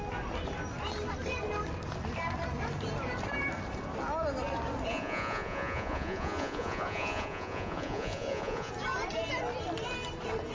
children's day in ub, everyone is walking to the amusement park